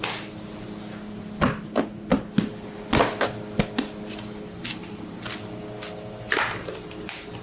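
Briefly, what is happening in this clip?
Bakery work sounds: a dozen or more scattered knocks and taps of dough, hands and a steel ring cutter on metal trays and a board, over a steady hum from kitchen equipment.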